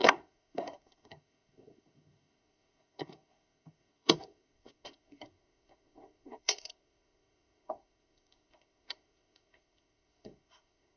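Scattered light clicks and taps of a soldering iron and wire on the metal terminals and chassis of a tube amp during soldering, irregular and a few seconds apart. A faint steady hum comes in about four seconds in.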